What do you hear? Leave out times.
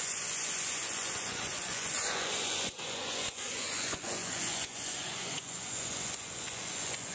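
Gas cutting torch hissing steadily as it cuts a line through steel plate.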